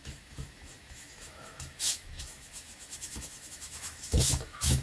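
Foam blending sponge rubbing ink onto card stock in short scrubbing strokes: faint at first, then two louder strokes about half a second apart near the end.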